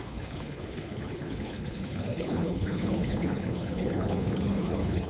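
Small stone courtyard fountain running: water spilling from its top bowl and falling steadily into the basin pool below.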